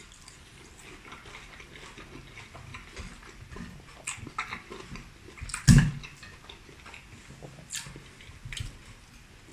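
A person chewing food, with scattered small clicks of a metal fork against a plate. One louder knock comes about five and a half seconds in.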